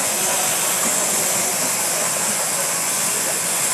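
Walkera QR Y100 mini hexacopter's six small electric motors and propellers running with a steady hissing whir as it lowers itself onto the table under its automatic one-key landing.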